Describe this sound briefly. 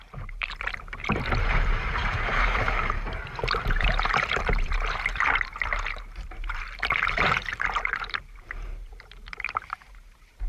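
Water splashing and sloshing against the bow of a plastic kayak under paddle strokes, in irregular bursts.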